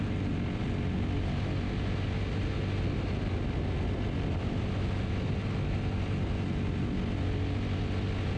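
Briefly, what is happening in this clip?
Quarter midget race car's single-cylinder Briggs & Stratton Animal engine running hard at racing speed, a steady, unbroken drone heard close up from on board the car.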